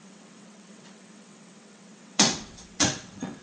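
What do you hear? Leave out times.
Kitchen clatter: about ten separate knocks and clinks of pots, pans and utensils being handled at the stove.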